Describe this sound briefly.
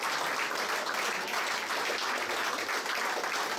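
A roomful of people applauding: sustained, even clapping that keeps going at one level throughout.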